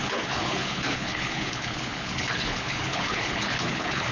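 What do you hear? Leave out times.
Tempura frying in a deep fryer: steady oil sizzle over a low hum.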